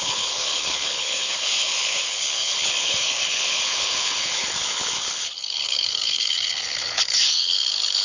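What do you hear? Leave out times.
Ryobi cordless angle grinder with a cutoff disc cutting through a sheet-metal heat shield: a loud, high whine with the hiss and screech of the disc biting the metal.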